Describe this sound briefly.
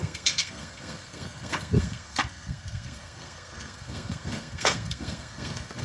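A handful of irregular clicks and knocks from metal parts being handled and fitted together on a steel battery rack frame.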